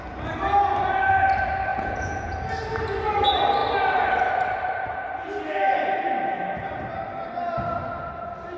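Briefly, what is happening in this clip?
Indoor futsal being played in a sports hall: players' voices calling out across the court, with the sharp thuds of the ball being kicked and bouncing on the hard floor, all carrying the hall's echo.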